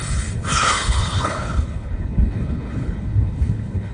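A man's long, breathy sigh about a second in, a sigh of disappointment at a lost fish, over a faint low rumble.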